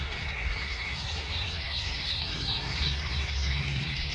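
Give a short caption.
Caged canaries chirping and twittering continuously, several birds at once, over a steady low rumble.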